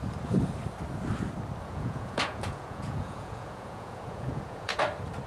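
Sharp metal clicks from adjusting the jaws of a hand-lever belt-lacing machine for clipper belt links: one click in the middle and two close together near the end, over low handling noise.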